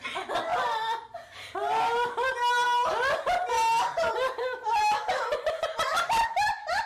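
Two women laughing uncontrollably: loud, high-pitched laughter in squeals that slide up and down in pitch, stopping just before the end.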